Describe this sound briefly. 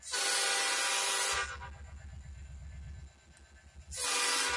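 Norfolk Southern SD70M-2 locomotive sounding its Nathan Airchime P5 horn.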